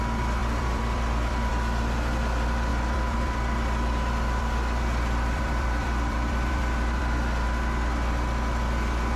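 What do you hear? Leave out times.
U650 tractor's four-cylinder diesel engine running steadily at working speed while pulling a seed drill, heard from inside the cab.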